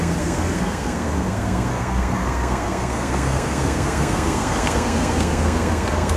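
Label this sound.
fire truck engine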